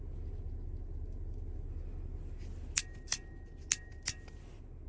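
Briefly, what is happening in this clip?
Four sharp metallic clicks from a Staccato CS pistol being handled, in two quick pairs with a faint ring under them, over a steady low rumble inside a vehicle cabin.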